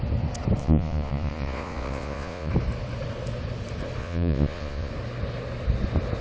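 Wind noise buffeting the phone's microphone, with the faint steady drone of a distant small powercraft's engine out on the water.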